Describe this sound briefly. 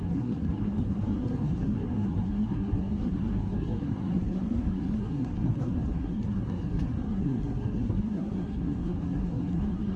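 Airbus A319 jet engines spooling up to takeoff power, heard from inside the cabin.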